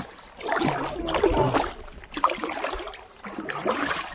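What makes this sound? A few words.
kayak paddle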